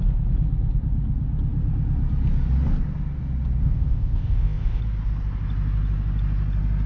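Jeep SRT's V8 with a fully straight-piped exhaust, running while driving. About three seconds in it eases off, then settles into a steadier, slightly quieter drone.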